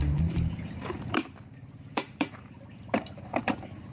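Water poured into a stainless-steel electric kettle, with low gurgling in the first second. Then a handful of sharp clicks and knocks as the kettle is handled and set down, the loudest about one and a half seconds in.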